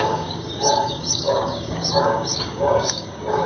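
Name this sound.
dog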